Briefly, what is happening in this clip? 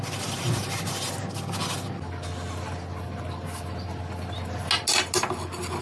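Soft rubbing and handling of floured dough by hand on a countertop.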